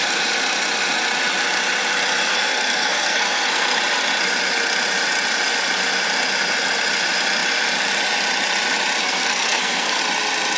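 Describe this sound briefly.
Motor-driven potter's wheel running steadily.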